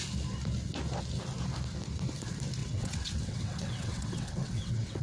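Open wood fire burning under a spit: a steady low rumble of flames with scattered sharp crackles and pops at irregular moments.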